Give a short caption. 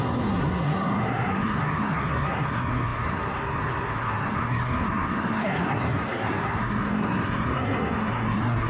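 Volvo WX garbage truck's diesel engine revving to drive the Labrie Optimizer's hydraulic lift arms as they raise a dumpster over the cab and tip it into the hopper.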